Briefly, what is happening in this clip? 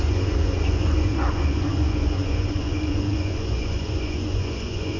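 Night ambience of steady cricket and insect chirring over a continuous low rumble and a steady hum-like drone.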